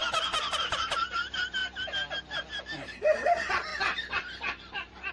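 A man laughing hard in rapid, high-pitched bursts.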